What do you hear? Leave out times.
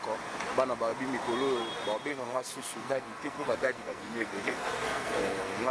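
Speech only: a man talking steadily into a microphone.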